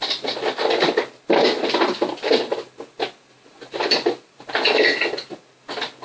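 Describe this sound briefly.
Someone rummaging through a chest of small plastic toy figures.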